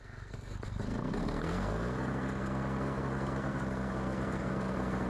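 Paramotor trike's engine and propeller throttled up for a takeoff run. The pitch climbs over about a second, starting about half a second in, then holds steady at full power.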